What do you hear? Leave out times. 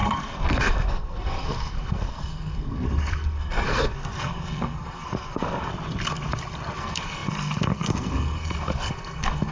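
Knocks and thumps of a landed fish and a landing net against a small boat's hull, over the steady hum and water noise of the boat at sea.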